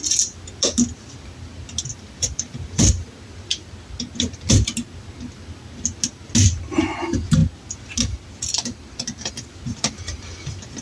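Light clicks and taps of a screwdriver and wire against a wall outlet's terminal screws as the wires are fastened, with three sharper knocks spread through.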